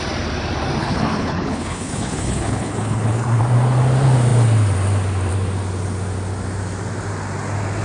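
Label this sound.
car engine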